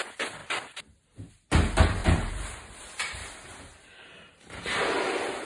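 Large balloon being handled: a quick run of short rubbing squeaks, about three a second, then a sudden heavy thump about one and a half seconds in. Near the end comes a long breath blown into the balloon's neck.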